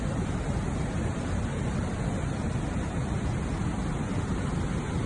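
Steady, loud rush of water from a large waterfall, an even noise from deep to high pitches without a break.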